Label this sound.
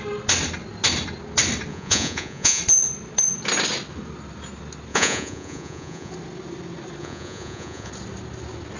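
hammer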